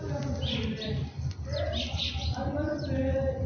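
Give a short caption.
House sparrows chirping, a few short runs of high chirps.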